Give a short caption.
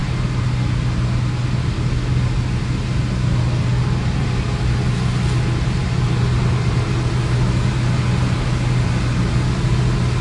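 Claas Lexion 430 combine harvester running while threshing rapeseed: a steady low hum of engine and threshing machinery that grows slightly louder as the machine comes closer.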